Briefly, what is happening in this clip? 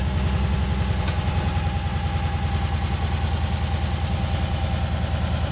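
1962 Ford Econoline pickup's inline-six engine starting.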